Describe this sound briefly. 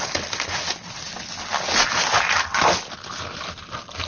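Masking tape and plastic masking film peeled off a leather ballet flat.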